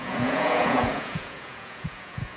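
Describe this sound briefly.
Heartbeat-like soundtrack effect.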